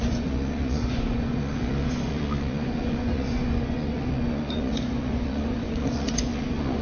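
Steady low hum of room tone, with a few faint clicks and taps about four and a half to six and a half seconds in as a bottle is handled.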